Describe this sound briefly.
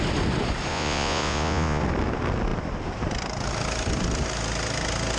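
Go-kart running at speed on a track, its motor note rising in pitch several times as it accelerates, over heavy wind rush on the kart-mounted microphone.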